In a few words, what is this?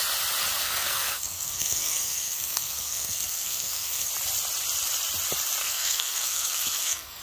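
frying steak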